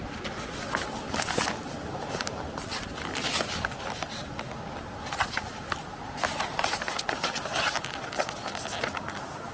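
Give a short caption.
Plastic food packaging crinkling and tearing as it is handled and opened.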